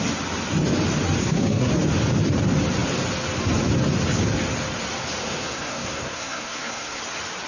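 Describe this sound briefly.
Heavy rain falling steadily, with thunder.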